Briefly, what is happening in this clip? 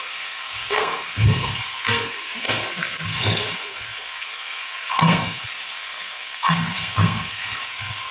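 Scattered soft knocks and clicks of hands handling multimeter test probes and leads against a circuit board and workbench, about nine in all.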